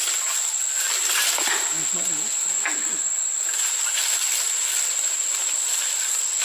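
Steady high-pitched insect drone with light rustle in a tropical tree canopy, and a single sharp tap about two and a half seconds in as a long wooden harvesting pole is worked among the branches.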